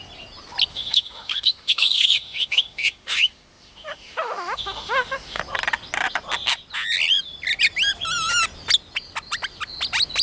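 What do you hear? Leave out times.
Javan myna calling in a long varied run of quick chirps, whistled glides and harsh squawks, broken by a few short pauses.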